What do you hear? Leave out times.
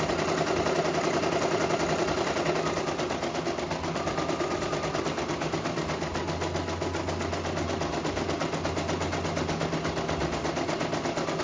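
CNY E900 computerized embroidery machine stitching: the needle runs in a fast, steady clatter as the hoop carriage moves the fabric.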